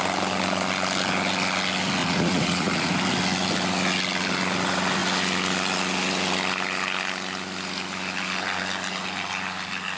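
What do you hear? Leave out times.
Hughes 269A piston-engined helicopter running close by, its main rotor beating rapidly over the engine's drone as it hovers and lifts off.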